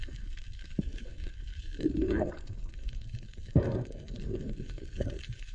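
Water sloshing and gurgling, swelling and easing every second or two.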